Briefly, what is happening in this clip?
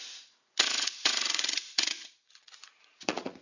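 Tokyo Marui Hi-Capa gas blowback airsoft pistol with a full-auto blowback unit, fired in about five short bursts to empty the last gas from the magazine. Some bursts are a fast rattle of the slide cycling.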